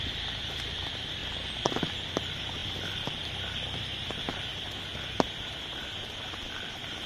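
Rain falling on an umbrella, a steady patter with a few louder drops tapping sharply on it, over a constant high-pitched chorus of calling animals.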